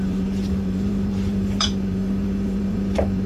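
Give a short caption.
Kitchen handling noises: four sharp clicks and clinks.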